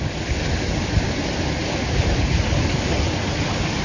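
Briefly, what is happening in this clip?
Wind blowing outdoors.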